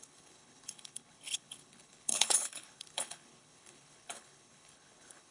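Crochet hook and yarn being worked by hand: a few short, soft clicks and rustles, the loudest cluster about halfway through, while a slip stitch is joined and the yarn fastened off.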